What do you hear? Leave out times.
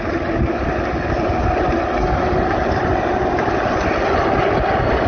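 Electric fat-tire bike (RadPower RadRover 6 Plus) riding on asphalt: a steady hum with a whine from the geared hub motor and the fat tires, over wind rushing on the phone's microphone.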